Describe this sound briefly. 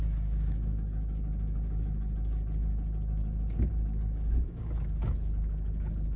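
Camper van engine running steadily with a low hum and road rumble.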